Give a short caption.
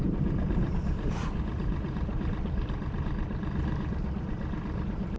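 Small fishing boat's outboard motor running steadily under way, a continuous low engine drone.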